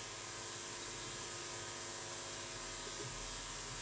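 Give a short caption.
Steady electrical hum with a thin, high-pitched whine, with no voice.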